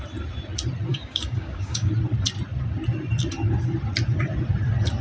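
A person chewing a mouthful of food, with small irregular wet clicks and smacks from the mouth over a low background rumble.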